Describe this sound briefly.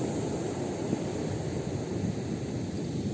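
Stormy sea surf.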